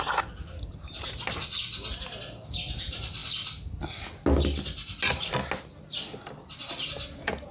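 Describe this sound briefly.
Close-up eating sounds from a person working through a cooked crab: lip-smacking, sucking meat off the shell and fingers, and chewing, with many short clicks from handling the shell. The sounds come in irregular clusters.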